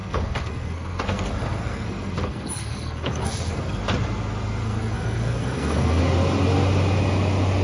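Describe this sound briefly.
Front-loading garbage truck's diesel engine running, with a whine that rises and falls, repeated clanks and knocks of the carry can and forks at work, and several short air hisses.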